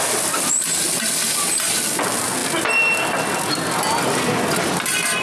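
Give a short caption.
Food sizzling on a hot flat griddle, with a few sharp metal clicks and scrapes from tongs and a spatula working on it.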